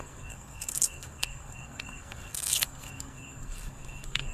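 A cricket chirping steadily, about three chirps a second. A few sharp clicks and one short scrape come from the folding whip antenna being handled and unfolded.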